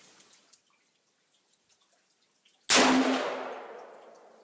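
An AR-15 rifle in .223 fires a single shot about three seconds in: a sharp report followed by an echoing tail that fades over about a second and a half.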